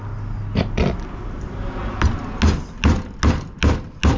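Hammer striking the end of a screwdriver held in a hole in a steering wheel spoke. Two taps about a second in, then a steady run of blows, about two and a half a second, from about halfway.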